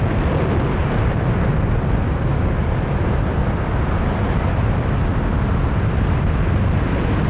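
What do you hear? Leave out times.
RS-25 liquid-hydrogen/liquid-oxygen rocket engine firing steadily at full power during a long-duration hot-fire test: a continuous loud rushing noise.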